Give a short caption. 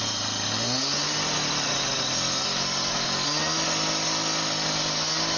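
Two-stroke petrol disc cutter running at idle.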